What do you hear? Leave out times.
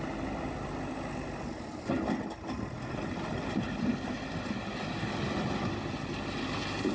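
JCB 3DX backhoe loader's diesel engine working under load, its pitch rising and falling as the front bucket scoops and lifts crushed stone.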